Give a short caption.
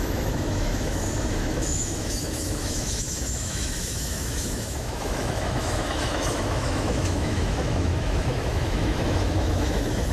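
Intermodal freight train rolling past at speed, its double-stack container cars and empty well cars on steel wheels: a steady rumble and clatter over the rails, with brief high squeals now and then.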